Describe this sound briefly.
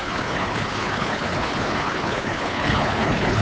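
Sea waves washing onto a rocky shoreline.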